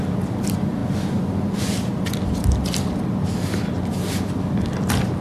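White whipped slime being kneaded and stretched by hand: a string of faint, soft squishes.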